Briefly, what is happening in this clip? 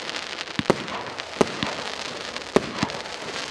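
200-shot, 1-inch firework battery (cake) firing.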